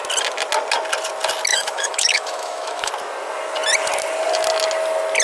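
Headlight assembly being unscrewed and worked off a 1958 VW bus: short high squeaks of metal, with two sharp clicks about half a second in.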